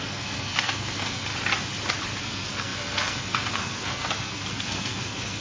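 Kitchen hob sound: a steady hum and hiss with a pan of food frying. From about half a second in to about four and a half seconds in there is a scatter of light clicks and crackles as a plastic food packet is handled.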